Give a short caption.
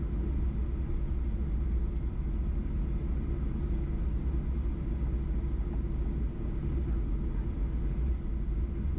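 Cabin noise inside a Boeing 737-800 taxiing after landing: a steady low rumble from the CFM56 engines at low power and the airframe rolling, with a few faint steady tones above it.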